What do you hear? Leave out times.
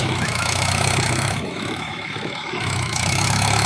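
Mahindra 585 DI tractor's diesel engine running hard under load as it climbs a loose sand dune with its rear tyres digging in.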